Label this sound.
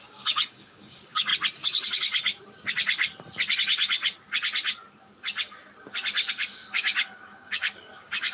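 myna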